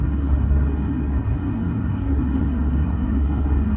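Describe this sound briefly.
Airbus A320's jet engines at climb power, heard inside the cabin beside the wing: a steady low drone with a strong hum over a deep rumble.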